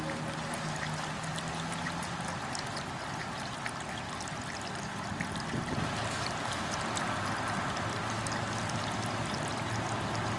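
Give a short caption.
Water trickling and splashing steadily, like a small garden fountain.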